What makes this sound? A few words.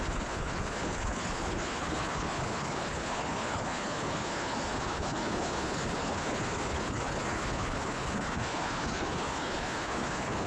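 ocean surf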